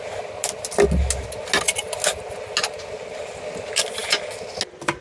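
Scattered light clicks and metallic clinks as a PC power supply's metal casing, wiring and replacement fan are handled, with flush cutters clipping off zip-tie ends.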